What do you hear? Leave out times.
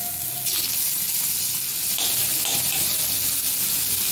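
A spoonful of butter sizzling steadily as it melts in a hot metal karahi.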